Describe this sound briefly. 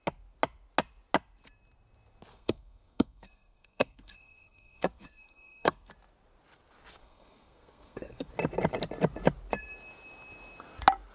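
Broad axe hewing a board held upright on a wooden chopping block.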